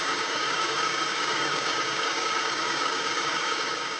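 Television static: a steady hiss of white noise that fades away near the end.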